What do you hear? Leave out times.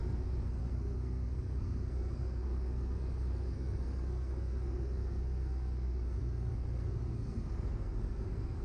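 Piper PA-38 Tomahawk's four-cylinder Lycoming O-235 engine and propeller droning steadily, heard inside the cabin on approach.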